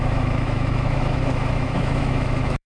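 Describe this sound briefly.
Yamaha R15 V4's 155 cc single-cylinder four-stroke engine under way.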